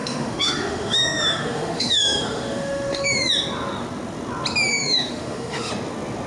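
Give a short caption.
Rose-ringed parakeets calling: repeated shrill squawks that slide down in pitch, singly and in quick runs.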